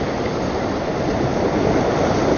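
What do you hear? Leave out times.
Sea surf breaking and washing over volcanic shoreline rocks.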